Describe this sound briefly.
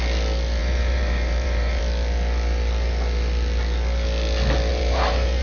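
Electric dog grooming clippers with a #5 blade running steadily, an even motor hum.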